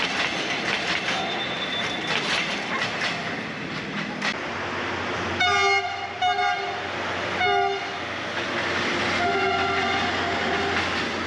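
Train running past with its wheels clicking over the rail joints, sounding its horn in three short blasts about five to seven and a half seconds in.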